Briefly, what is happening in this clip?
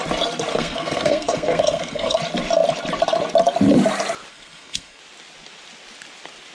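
Water running from a jug's spout into a stainless steel kettle, its pitch rising steadily as the kettle fills.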